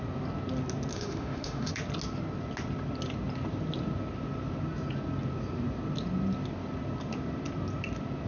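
Close-up eating sounds of snow crab: chewing and mouth noises while meat is picked from the leg shells with a small fork. A few sharp clicks and cracks come about one and a half seconds in and one more near the end. A faint steady high tone runs underneath.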